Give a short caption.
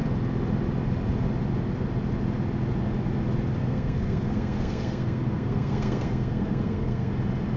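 Neoplan N 4411 midibus under way, heard from on board.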